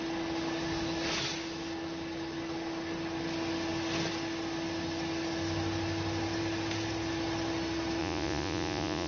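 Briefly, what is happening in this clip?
Electric air blower running with a steady hum, forcing air into a barrel of burning wood to make charcoal.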